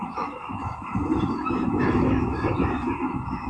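Low, steady rumble of a passenger train running, heard from inside the coach: wheels on the track and the car body shaking.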